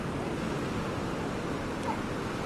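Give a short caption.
Steady wash of ocean surf mixed with wind noise on the microphone.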